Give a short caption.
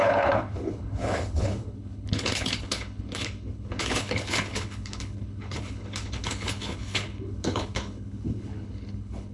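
Kitchen things being handled: scattered light knocks and clicks.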